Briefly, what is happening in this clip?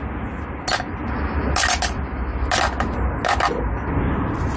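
Small metal angle-grinder parts (bevel gear, bearing housings, washers, screws) dropped one at a time into a plastic tub, each landing with a sharp clink.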